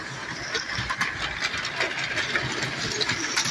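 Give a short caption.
Motorised Lego trains running on plastic Lego track, a steady rattling whir with many quick clicks from the wheels crossing the track joints.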